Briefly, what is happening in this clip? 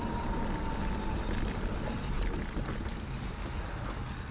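Mountain bike rolling fast down a dirt singletrack: wind rushing over the camera microphone and tyres running on the dirt.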